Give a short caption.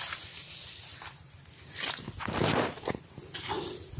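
Rustling of grass and dry leaves as someone moves through the undergrowth and handles the plants.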